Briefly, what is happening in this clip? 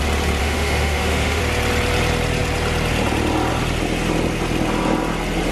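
A freshly installed JDM B18C Type R 1.8-litre DOHC VTEC four-cylinder engine idling through its header and exhaust on its very first start.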